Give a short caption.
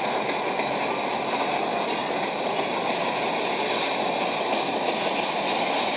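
Freight train's hopper cars rolling past a railroad crossing.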